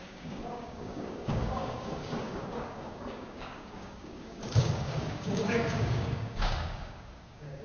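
Indistinct talking in the distance over a steady hiss, with a few thumps; the loudest thump comes about four and a half seconds in.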